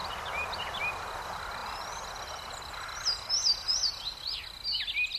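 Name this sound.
bird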